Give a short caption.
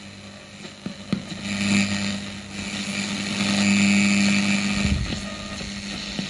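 Sony CFS-1110S radio's speaker giving static hiss, whistles and warbling snatches of broadcast as its tuning gear is turned by hand across the band.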